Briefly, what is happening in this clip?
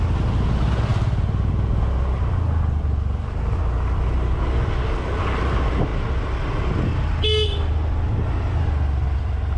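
A moped riding along with a steady low rumble from its engine and the passing air.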